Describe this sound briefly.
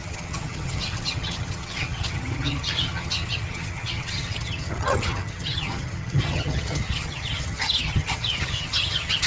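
Miniature Schnauzer puppies and adult dogs playing: scattered short squeaks and scuffles over a steady low hum, with a few brief louder sounds along the way.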